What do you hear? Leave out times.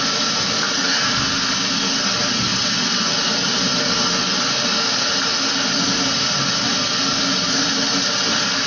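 Water spraying steadily from a hose onto the plastic front grille of a window-type air conditioner, rinsing it clean.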